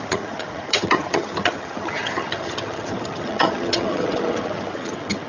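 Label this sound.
hand tools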